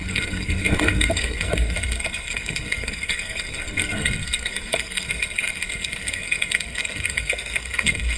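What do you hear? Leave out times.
Underwater sound picked up by a GoPro HD in its waterproof housing during a spearfishing dive: a steady muffled water hiss with scattered clicks.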